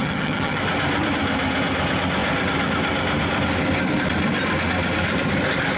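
Diesel engine of a Komatsu crawler excavator running steadily while it digs in hard limestone.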